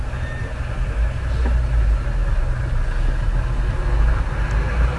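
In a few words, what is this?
car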